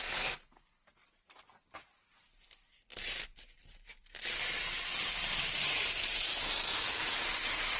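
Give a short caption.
Wide hook-and-loop (Velcro) strip being slowly peeled off a large Velcro pad, a crunchy ripping.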